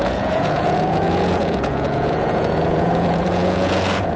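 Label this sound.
motorcycle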